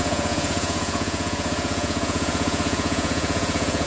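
Gasoline pressure washer's small engine running steadily with an even, fast pulse, under the hiss of the high-pressure jet from the spray wand hitting concrete. It is running smoothly, its water pump newly aligned to the engine, which the owner says makes it much quieter.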